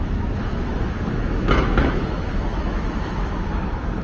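City street ambience: a steady low traffic rumble, with a brief louder noise about two seconds in.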